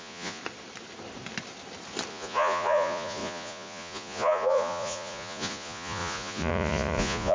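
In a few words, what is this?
dog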